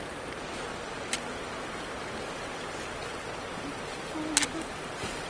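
Steady outdoor hiss on a mountain path with two sharp clicks, about one and a half seconds in and about four and a half seconds in, typical of trekking pole tips striking rock. The sound drops out briefly just after the start and again near the end.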